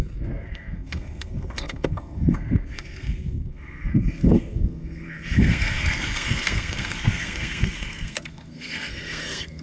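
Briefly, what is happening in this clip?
Handling noises on a fishing boat.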